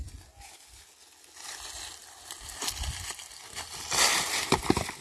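Loose stones and gravel crunching and scraping as rocks are picked up and moved by hand on a stony slope. The sound is irregular, with a louder stretch of scraping about four seconds in and a couple of short knocks just after.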